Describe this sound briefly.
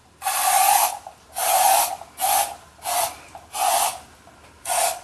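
Aerosol can of non-stick cooking spray hissing in seven short bursts as it coats the inside of a metal loaf pan.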